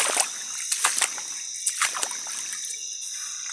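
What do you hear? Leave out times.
Footsteps squelching and sloshing through wet mud on a forest trail at a walking pace, over a steady high-pitched tone.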